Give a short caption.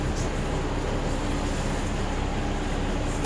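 Cabin noise of a moving Volvo bus: a steady diesel engine drone and road rumble.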